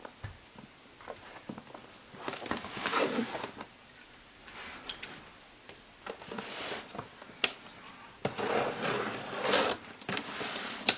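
A large cardboard diaper box being handled: turned over and shifted about on carpet, with scraping rustles and a few sharp knocks.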